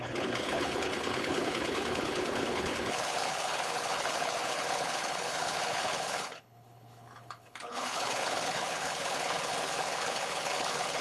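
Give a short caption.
Singer home sewing machine running a stretch stitch through a velour track-pant hem. It sews in several spurts with short stops in between.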